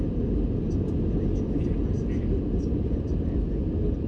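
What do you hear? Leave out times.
Airliner cabin noise during the climb after take-off: the jet engines and rushing air make a dense, steady low rumble, heard from a window seat inside the cabin. Faint light ticks come and go over it.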